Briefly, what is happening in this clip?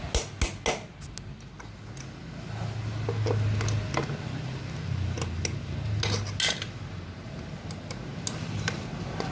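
Automatic-transmission clutch parts and hand tools clinking and knocking as they are handled in a plastic tray. There are about a dozen short, sharp metallic clicks at uneven intervals over a low hum.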